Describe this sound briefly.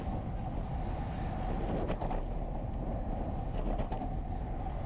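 Steady rushing noise of riding a bicycle beside a busy road: wind on the microphone mixed with the hum of passing car traffic.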